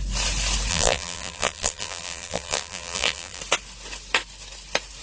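Bubble wrap crinkling as it is squeezed, then about ten single bubbles popping one at a time at irregular intervals.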